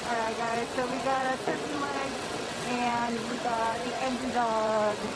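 A steady, loud rushing noise, like running water or an air blower, that starts suddenly, with a person's voice over it.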